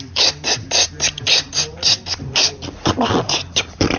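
Mouth-made beatbox hi-hat: a steady rhythm of short, breathy 'ts' hisses, about four a second, with a few voiced sounds mixed in about three seconds in.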